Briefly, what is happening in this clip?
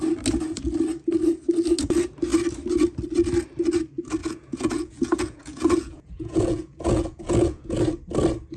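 A spoon scraping out the inside of a hollowed pumpkin.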